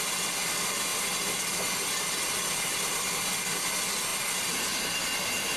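Steady hiss of a gas stove burner heating a stainless-steel kettle.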